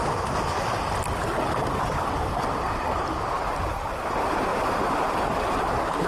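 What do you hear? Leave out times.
Small waves lapping against shoreline rocks.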